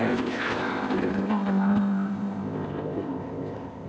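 A car engine going past at speed, its note dropping in pitch as it passes, then holding steady while slowly fading away.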